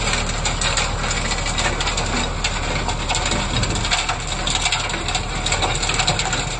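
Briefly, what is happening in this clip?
Kioti CK3510 compact tractor's diesel engine running under load as it drives a rear three-point, PTO-driven WIFO snowblower, with a rapid clatter of snow and ice striking the blower's impeller and chute.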